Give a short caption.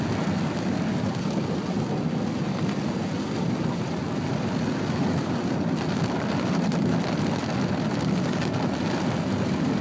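Heavy rain pelting a car's roof and windshield, heard from inside the cabin, with the steady hiss of the car's tyres running through standing floodwater.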